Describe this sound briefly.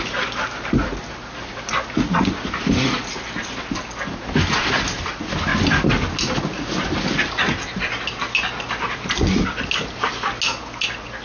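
Two dogs play-wrestling, with irregular scuffling, panting and short dog vocal sounds.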